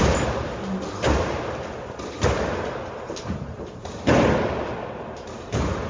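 Squash ball struck back and forth on a squash court: about six sharp smacks of racquet and ball against the walls, a second or two apart, each ringing on in the court's echo.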